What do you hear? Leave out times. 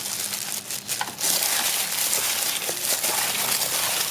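A thin plastic bag worn over a hand crinkling as it mixes and squeezes seasoned chopped pork ribs in a plastic bowl.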